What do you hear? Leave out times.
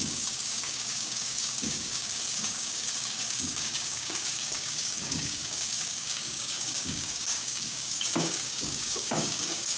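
Pieces of meat sizzling as they brown in hot oil in a frying pan, a steady high hiss. A metal fork turning the pieces clicks against the pan now and then.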